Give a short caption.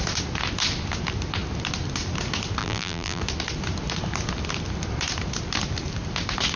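Large bonfire of stacked wooden planks burning, crackling with frequent sharp pops over a steady low rumble.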